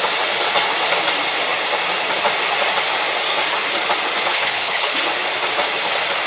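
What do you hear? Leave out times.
Freight train hauled by an EF64 electric locomotive passing, a long string of container wagons rolling by with a steady noise of steel wheels running over the rails.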